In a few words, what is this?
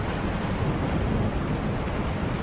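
rain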